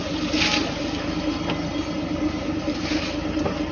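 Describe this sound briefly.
A fishing boat's engine running steadily with a low hum.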